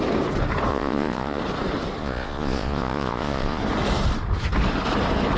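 Mountain bike riding fast down a dirt trail: steady wind buffeting the camera microphone over the rumble of the tyres on the ground.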